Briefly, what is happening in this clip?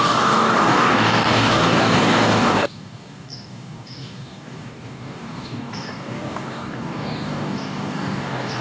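2016 Toyota Prius V hybrid driving past on asphalt, mostly tyre and road noise with a faint drivetrain hum. The sound swells as the car approaches.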